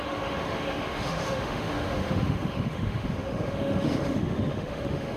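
Engines of taxiing jet airliners running at low power: a steady rumble with a held whine over it.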